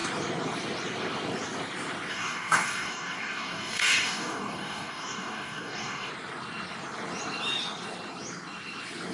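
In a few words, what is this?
forest ambience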